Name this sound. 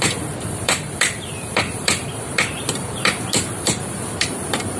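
hammer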